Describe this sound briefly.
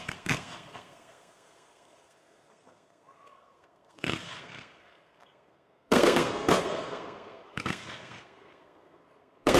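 Fireworks display.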